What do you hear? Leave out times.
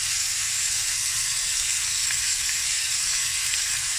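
Boerewors sausage pieces with onion and jalapeños sizzling steadily in a hot pan.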